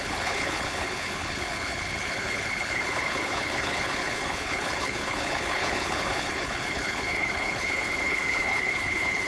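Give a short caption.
Suzuki V-Strom DL1000's V-twin engine running steadily under way, with tyre noise from the gravel track and wind.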